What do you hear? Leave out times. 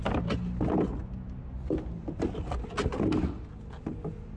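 Cardboard packaging being handled.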